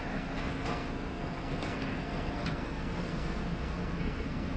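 Steady hum of commercial kitchen exhaust-hood and convection-oven fans running, with a few light metal clicks of sheet pans on the oven racks.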